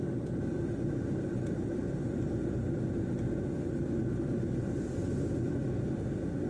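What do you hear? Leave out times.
A car being driven, with the steady low rumble of its engine and tyres on the road.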